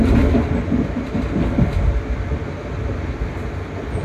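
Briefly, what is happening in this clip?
Amtrak Downeaster passenger train running along the track, heard from inside a coach.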